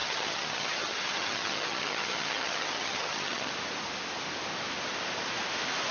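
Seven Falls waterfall: a loud, steady rush of falling water.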